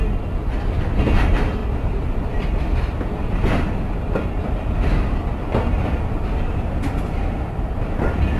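Passenger train coaches moving off slowly, heard from the coach doorway: a steady low rumble of wheels on rail with sharp clanks every second or two as the wheels cross rail joints.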